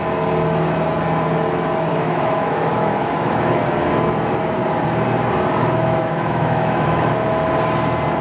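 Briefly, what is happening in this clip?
Hurco BMC-20 CNC vertical machining center running under power.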